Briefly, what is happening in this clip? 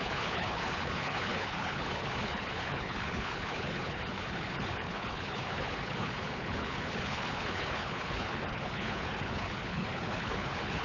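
Heavy downpour heard from inside a moving car: a loud, steady hiss of rain on the roof and windscreen over a low road rumble, with no let-up.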